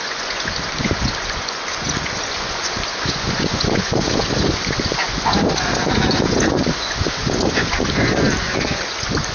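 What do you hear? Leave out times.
Low steady background hiss with a few short, faint chicken calls.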